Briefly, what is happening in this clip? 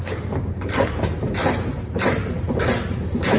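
Hands working behind a car's front bumper: irregular clicks, knocks and rustles of the plastic inner fender liner and bumper trim being pulled back and handled, over a steady low hum.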